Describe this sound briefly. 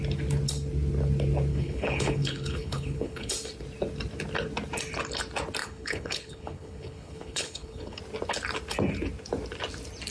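Close-up wet chewing and lip-smacking of a person eating handfuls of rice and chicken curry, many quick sticky clicks and smacks.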